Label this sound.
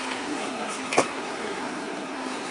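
room tone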